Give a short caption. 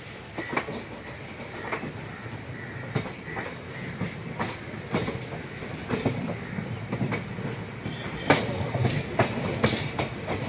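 Passenger train coach's wheels clicking irregularly over rail joints and points, heard from an open coach doorway.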